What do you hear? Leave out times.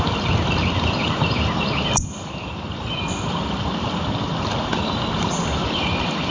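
Steady outdoor background hiss with faint, high-pitched bird chirps here and there. One sharp click.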